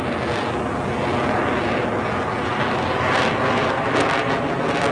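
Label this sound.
airplane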